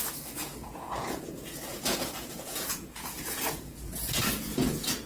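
A bird cooing faintly, with a few sharp clicks and light knocks, the loudest about two seconds in and again past four seconds.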